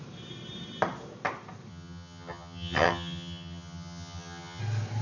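A metal spoon clinking against metal cookware four times while ghee is put into a frying pan, the loudest knock about two and a half seconds in; two of the knocks leave a short, high ring.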